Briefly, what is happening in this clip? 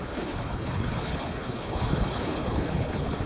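Wind buffeting the microphone over sea surf on a rocky shore.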